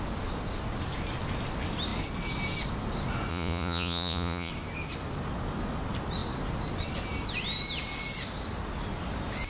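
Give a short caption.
A bird calling over and over.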